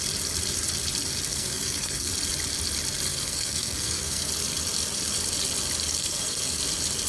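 Water running steadily from a sink faucet.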